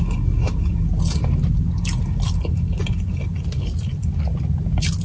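Close-mic chewing of a crunchy hard taco shell: irregular crisp crunches and small mouth clicks over a low steady hum.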